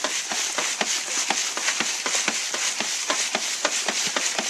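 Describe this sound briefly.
Wooden-framed wire-mesh sifting screen being shaken back and forth, dirt, pebbles and leaf litter rattling and scraping over the mesh in a rapid, steady run of small knocks: excavated fill being screened for artifacts.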